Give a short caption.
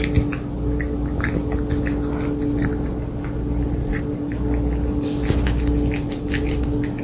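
Hairless cat eating minced wet food from a plastic bowl: faint, irregular wet chewing and lapping clicks throughout. A steady low hum runs underneath.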